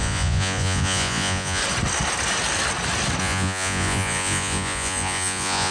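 Metal wire shopping cart loaded with grocery bags rolling over parking-lot asphalt, its wheels and basket rattling steadily.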